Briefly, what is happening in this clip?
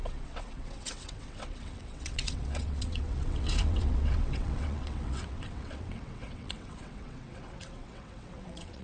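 Close-up eating sounds: a person crunching and chewing raw vegetables and spicy papaya-style salad, with many sharp little clicks of biting and handling.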